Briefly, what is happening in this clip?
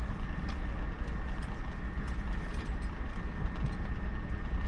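Steady running noise heard inside a JNR 113 series electric train carriage as it pulls away from a station: wheels on rails and traction motors, with a few faint clicks.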